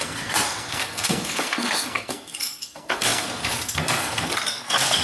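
Objects being smashed and thrown around a room: a rapid string of crashes and bangs with breaking glass and clinking debris.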